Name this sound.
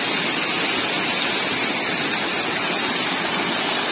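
waterfall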